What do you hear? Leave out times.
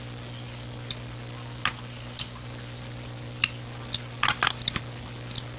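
Eating sounds: scattered sharp clicks and lip smacks as a small spoon scrapes melted ice cream from a paper cup and is licked clean.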